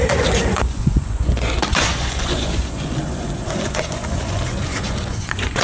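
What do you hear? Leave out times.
Skateboard wheels rolling on asphalt, broken by sharp pops and clacks of the board as tricks (ollie, heelflip) are popped and landed.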